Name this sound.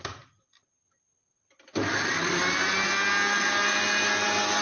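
mixer grinder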